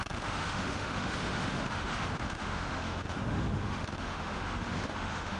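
Dirt bike engine running under load on a sandy track, heard dull and muffled under a steady rush of wind noise, its pitch rising and falling briefly about three seconds in.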